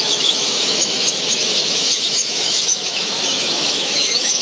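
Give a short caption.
Dense chorus of many caged show finches singing and chirping at once: a continuous high twittering that keeps up without a break.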